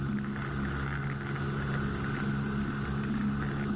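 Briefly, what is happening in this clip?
Small aircraft's engine and propeller droning steadily, heard from inside the cockpit.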